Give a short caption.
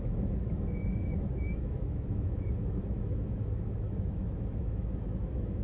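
Steady low drone of a vehicle engine and tyres on the road while driving at highway speed.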